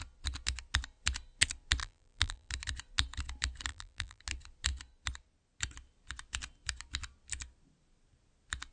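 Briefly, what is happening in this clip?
Keys of a Cherry MX mechanical keyboard clacking under typing.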